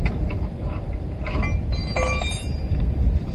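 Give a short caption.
Clicks and clinks of a steel scissor jack being cranked under an SUV.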